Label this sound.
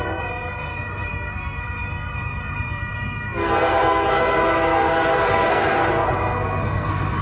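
train horn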